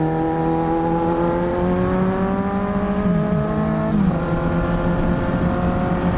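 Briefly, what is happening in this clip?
Motorcycle engine running while riding: its note rises as it accelerates and drops abruptly a few times, over steady wind and road noise.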